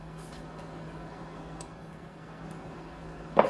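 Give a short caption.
Crockery and a glass jar handled on a kitchen counter.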